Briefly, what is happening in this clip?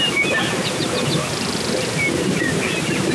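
Outdoor ambience of many small birds chirping and calling in short, varied notes over a low background rumble.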